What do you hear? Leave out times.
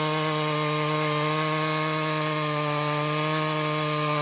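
Gasoline chainsaws cutting into large tree trunks.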